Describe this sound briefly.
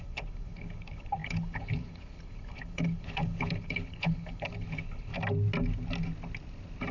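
Lake chop slapping and splashing against the plastic hulls of a Mini40 RC trimaran under sail, heard from a camera mounted on the boat, with irregular sharp knocks and taps over a low rumble.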